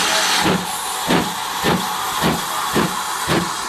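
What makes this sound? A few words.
steam locomotive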